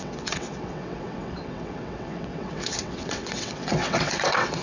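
Hands handling paper and card packaging in a cardboard box. There is one light tap about half a second in, then a run of crisp rustles and taps over the last two seconds.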